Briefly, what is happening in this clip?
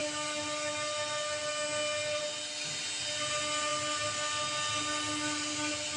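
CNC router spindle running with a steady whine as its bit carves into a teak wood door panel, over a constant hiss of cutting.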